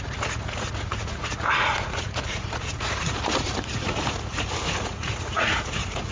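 A knife blade scraping the hair off a whole pig's hide, the step before roasting, in quick repeated strokes, with a couple of louder rasping strokes and one sharp click.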